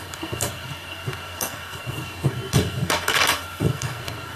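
Plastic K'nex rods and connectors being handled and snapped together: single sharp clicks about a second apart, then a quick cluster of rattling clicks a little past the middle.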